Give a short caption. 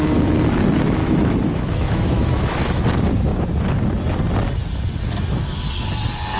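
Small motorbike engine revving up and falling back again and again as the bike is ridden over dirt, with wind buffeting the microphone.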